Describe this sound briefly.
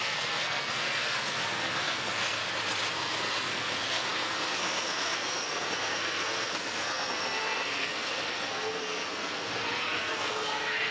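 EMD diesel locomotives running close by, with a deep engine rumble and a whine that glides slightly in pitch.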